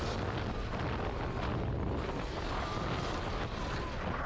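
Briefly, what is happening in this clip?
Stock 2020 Sur Ron X electric dirt bike ridden hard around a dirt track: its motor and drivetrain whine rises and falls with the throttle through the corners, over heavy wind noise on the microphone and the rumble of tyres on dirt.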